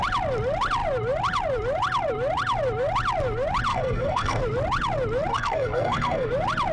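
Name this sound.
siren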